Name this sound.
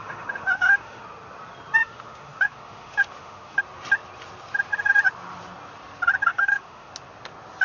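turkey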